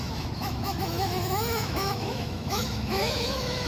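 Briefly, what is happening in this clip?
Nitro RC buggy's ported O.S. Speed Spec 2 two-stroke glow engine with tuned pipe, revving up and down as it is driven around the track.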